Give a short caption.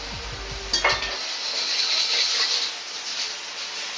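Beaten eggs sizzling in hot oil in a wok, a steady hiss.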